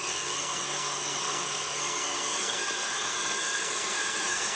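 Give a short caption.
KitchenAid Classic stand mixer whipping frosting with its wire whip, a steady motor whine.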